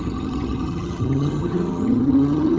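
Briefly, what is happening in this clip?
Ferrari SF90's twin-turbo V8 with a Novitec sport exhaust accelerating hard at autobahn speed.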